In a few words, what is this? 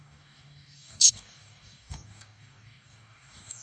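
seedeater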